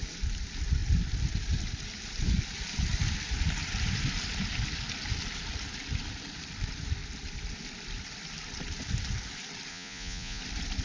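Shallow water running and trickling over rocky stone trail steps, a steady rushing that is loudest about three to five seconds in, over a low, uneven rumble on the microphone.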